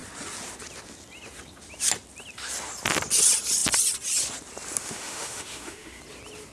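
A small bird calling over and over, a short chirp about once a second, over outdoor background. Bursts of rustling and light knocks break in several times, the loudest about two and a half seconds in.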